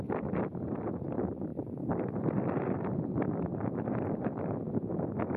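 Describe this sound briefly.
Wind noise on the microphone.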